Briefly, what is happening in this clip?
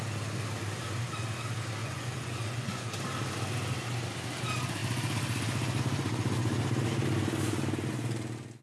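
Motorbike engine running steadily close by, with a pulsing low note.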